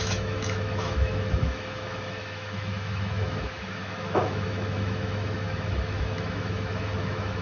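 A steady low machine hum with a faint steady whine over it. A few light clicks and soft knocks come from hands working cookie dough on the table.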